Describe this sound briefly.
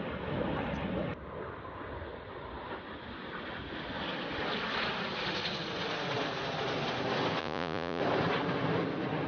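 Jet engines of a formation of display jets flying past overhead: a loud rush of noise with sweeping changes in tone as the aircraft move across the sky.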